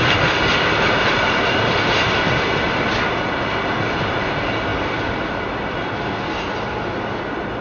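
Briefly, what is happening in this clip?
Long-distance passenger coaches of a fast train rolling past, their wheels rumbling and clattering on the rails.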